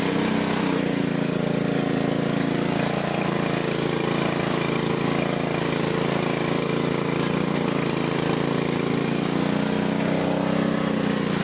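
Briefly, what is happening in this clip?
Riding lawn mower's small engine running steadily at high throttle while driving through mud. Its pitch dips and recovers now and then as the load on it changes.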